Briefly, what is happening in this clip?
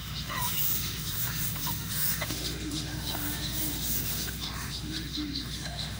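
Grey francolin giving soft, low clucking calls while it forages, with a few short chirps.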